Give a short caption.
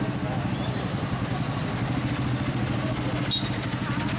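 Motorcycle engines running at low speed with a steady low hum, mixed with crowd voices and street noise.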